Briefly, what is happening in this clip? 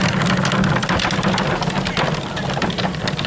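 A wooden wheelbarrow loaded with wooden crates rattling and clicking irregularly as it is pushed over asphalt.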